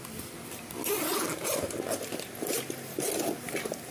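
A fishing rod bag's long zipper being pulled open in several quick scratchy strokes, along with the rustle of the bag's fabric being handled.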